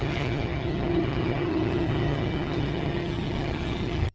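Mauritanian iron ore train's freight wagons rolling past close by, a loud steady rumble and rattle of wheels on rail. A steady whine runs through the middle, and the sound cuts off abruptly near the end.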